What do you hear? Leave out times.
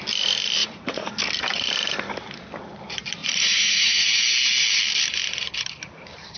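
Fly reel buzzing in spurts as line runs on and off the spool while a large rainbow trout is being played.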